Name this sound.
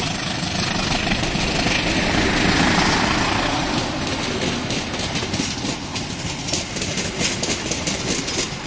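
diesel locomotive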